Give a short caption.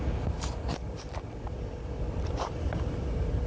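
A phone set down on a wooden workbench with a couple of sharp clicks.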